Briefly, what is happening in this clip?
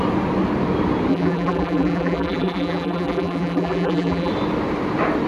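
Steady room hum.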